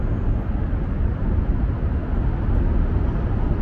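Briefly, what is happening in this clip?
City street ambience: a steady low rumble of traffic, with faint passing voices.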